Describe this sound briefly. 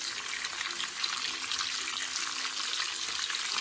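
Bread-crumbed chicken drumsticks deep-frying in hot oil: a steady, dense sizzle and crackle.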